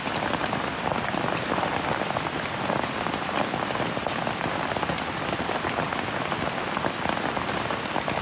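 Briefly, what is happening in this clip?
Heavy rain falling on leaves, a steady hiss with many individual drops tapping through it.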